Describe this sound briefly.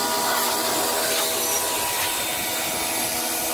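High-pressure washer running steadily, with a continuous motor hum under the hiss of its water jet.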